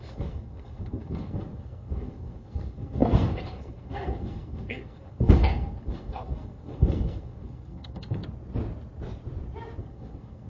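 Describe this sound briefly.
Aikido practitioners' bodies hitting the mat as they are thrown and take breakfalls.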